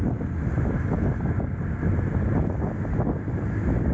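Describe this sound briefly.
Heavy wind buffeting the microphone as it moves at descending speed.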